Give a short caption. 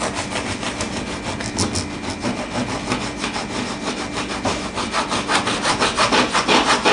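Serrated bread knife sawing through a freshly baked, hard-crusted white loaf.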